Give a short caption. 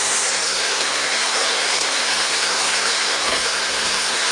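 Electric model train running on its track, a steady rolling rumble and whir.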